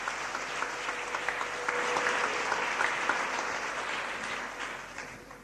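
A congregation applauding, growing louder about two seconds in and dying away near the end.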